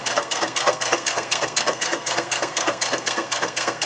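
Electric domestic sewing machine stitching steadily through fabric: a rapid, even ticking from the needle mechanism over a low motor hum.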